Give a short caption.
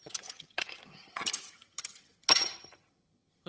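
Coins clinking down one after another, about seven sharp clinks spread unevenly, two of them ringing briefly: incense money being counted out or paid.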